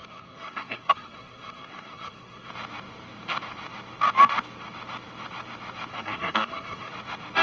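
P-SB7T spirit box sweeping up the FM band, played through a small guitar amplifier: steady static hiss and a low hum, cut by brief chopped fragments of broadcast audio every second or two. The loudest fragment comes about halfway through.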